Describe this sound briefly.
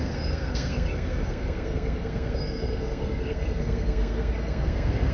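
City bus engine and drivetrain heard from inside the passenger cabin: a steady low rumble that swells and eases as the bus accelerates and slows.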